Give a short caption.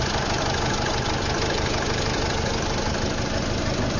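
Ford C-Max 1.6 TDCi four-cylinder common-rail diesel idling with a steady, even clatter. Its pilot injection drops out from time to time on the injectors being tested, and the idle is hunting.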